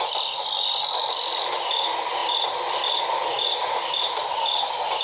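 Night insect chorus: a high steady trill that, after about a second and a half, breaks into regular chirps a little under two a second, over a second, lower steady trill.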